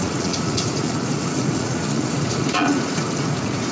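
Chicken pieces frying skin side down in a little oil in a sauté pan, browning with a steady sizzle. One sharp knock comes a little under three seconds in.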